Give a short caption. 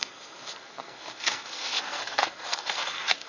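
An X-Acto hobby knife ticking and scraping as it cuts along the lines of a paper plan sheet.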